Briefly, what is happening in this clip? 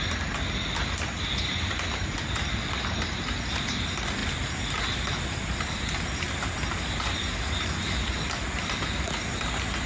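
Steady light rain falling.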